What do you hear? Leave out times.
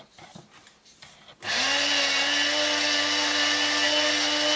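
Small electric grinder grinding rolled oats into flour, its motor running steadily in three runs.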